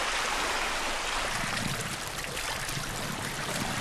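Small waves lapping and washing over stones at a rocky shoreline, a steady wash of water that rises and falls slightly.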